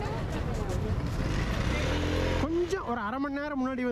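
A loud rushing noise that cuts off suddenly about two and a half seconds in, then a person's voice singing long, wavering notes without clear words.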